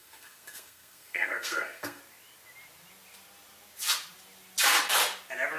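Duct tape pulled off the roll in three short, loud rips, the loudest two close together about five seconds in, as it is wound around a boot to fasten a wooden tread board.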